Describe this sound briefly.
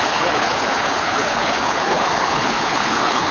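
Muddy floodwater rushing in a steady, loud churn through a stream in spate after heavy rain.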